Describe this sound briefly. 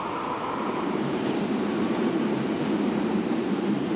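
CP Class 3400 electric multiple unit running through the station.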